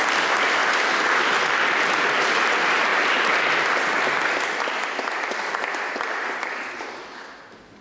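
Audience applauding in a hall at the end of a talk, steady for about seven seconds and then dying away.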